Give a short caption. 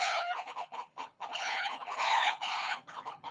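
Flock of chickens, roosters among them, cackling and squawking in alarm as frightened birds do: dense bursts of calls, often overlapping, broken by short pauses.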